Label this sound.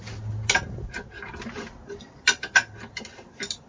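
bench vise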